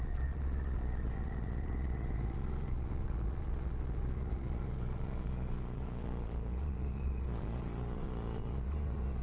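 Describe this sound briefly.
Harley-Davidson Sportster V-twin engine running while the motorcycle is ridden, its pitch rising and falling several times as the rider speeds up and eases off.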